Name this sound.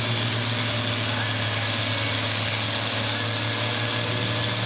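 tractor engine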